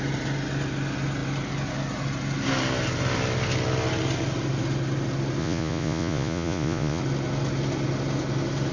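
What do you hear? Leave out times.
Straw chaff cutter running with a steady motor hum while its blades chop green fodder stalks.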